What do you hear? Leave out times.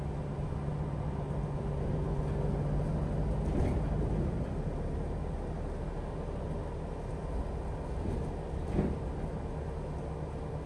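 Cabin noise of a MAN Lion's City G articulated diesel bus under way: a steady low engine drone over road and tyre rumble, with a few short knocks and rattles from the body.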